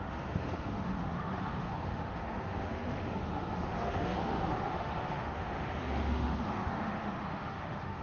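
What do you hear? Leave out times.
Road traffic: a steady wash of passing cars' engines and tyres, with no single event standing out.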